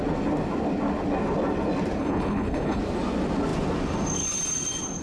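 Tosaden streetcar running, heard from inside the car as a steady rumble of wheels on rail. About four seconds in, a loud high-pitched steel wheel squeal sets in and holds to the end.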